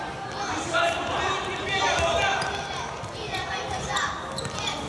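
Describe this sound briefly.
A futsal ball thudding off players' feet and bouncing on a sports-hall floor, with children and spectators shouting and calling out, all echoing in the large hall.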